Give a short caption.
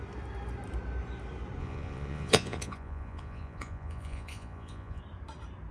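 Metal serving cutlery clinking and tapping against porcelain plates and a serving platter as food is served, in irregular sharp clinks.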